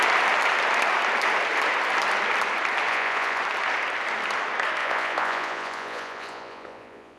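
Audience applauding, a dense patter of many hands clapping that thins out and dies away over the last few seconds.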